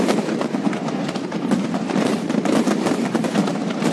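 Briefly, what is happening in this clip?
Aerial fireworks in a finale barrage.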